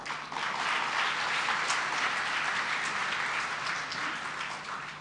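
Audience applauding, building up just after the start, holding steady, then dying away near the end.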